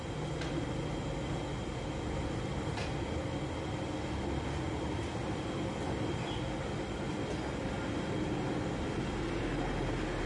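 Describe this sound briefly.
Steady low rumble of a gas-fired bread oven running, with a few light clicks and taps as flatbreads are handled on its deck.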